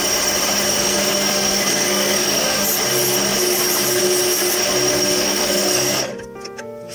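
Wood lathe running with a steady high whine while sandpaper is pressed against the spinning wooden vase, giving a rough, continuous rubbing hiss. The sound drops away sharply about six and a half seconds in.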